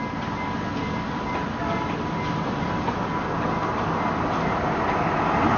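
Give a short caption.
Sri Lanka Railways Class S14 diesel multiple unit passing close by: coaches rolling past with clattering wheels.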